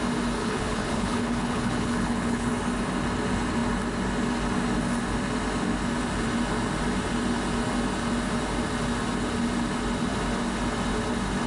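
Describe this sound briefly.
A BF45 milling machine converted to CNC runs steadily.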